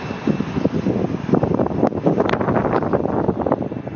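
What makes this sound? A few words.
ambient rumble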